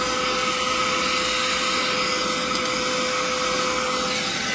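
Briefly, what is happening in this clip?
Brigii 3-in-1 cordless handheld mini vacuum running continuously: a steady rush of air under a high motor whine that shifts pitch a couple of times.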